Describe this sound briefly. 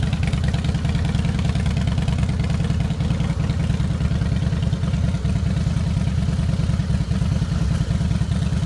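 A 2004 Harley-Davidson Fat Boy's fuel-injected Twin Cam 88B V-twin running at a steady idle through its chrome dual exhaust, a continuous low, pulsing beat.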